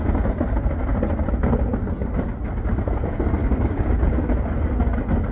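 Dense fireworks barrage: a continuous rumble of rapid booms and crackles, with one sharper bang about a second in.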